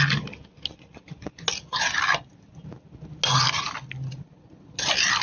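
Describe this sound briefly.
A spoon stirring and turning boiled kachalu (taro) chunks through spices and tamarind pulp in a bowl, heard as four short bouts of wet scraping and mashing.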